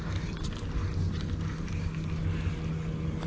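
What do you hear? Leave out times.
Steady low hum of a boat engine running across the water, with faint scattered clicks over it.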